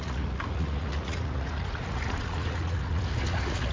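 Outdoor water ambience: gentle water sounds and wind on the microphone, over a steady low hum.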